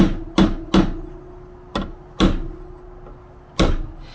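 Ball-peen hammer striking a brass drift to tap a wheel bearing's outer seal into a Toyota 4Runner front steering knuckle: six sharp metallic taps, three in quick succession and then three spaced out, with a faint ringing tone between them. The taps sound solid, the sign that the seal is driven to its fully seated position.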